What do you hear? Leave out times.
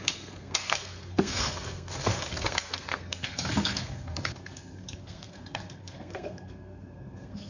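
Liquid poured out of plastic water bottles into a kitchen sink, with clicks and knocks of the bottles being handled.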